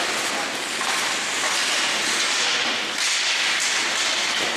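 Ice hockey play: skate blades scraping across the ice in swells of hiss, with sharp knocks of sticks and puck, the sharpest about three seconds in.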